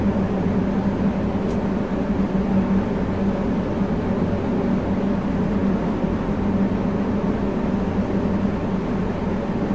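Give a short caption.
Steady room noise.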